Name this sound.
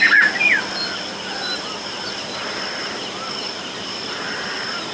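bulbul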